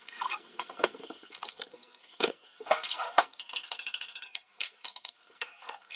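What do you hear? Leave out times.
A spoon and lid clinking and knocking against a stainless steel travel mug.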